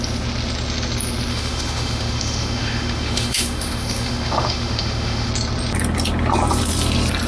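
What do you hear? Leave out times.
Bacon fat sizzling faintly in an electric skillet.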